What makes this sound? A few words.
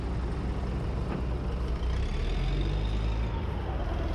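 tractor engine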